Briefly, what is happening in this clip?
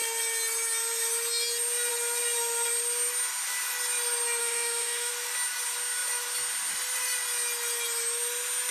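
Dremel rotary tool with a small sanding disc running at high speed: a steady high-pitched whine with a gritty rasp as it sands the sharp cut edges of PVC pipe smooth.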